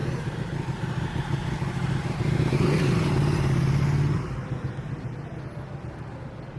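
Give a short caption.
City street traffic.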